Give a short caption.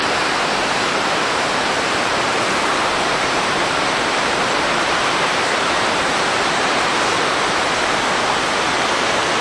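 Large waterfall, partly frozen, with water pouring down over the ice into a rushing river: a loud, steady rush of water with no change.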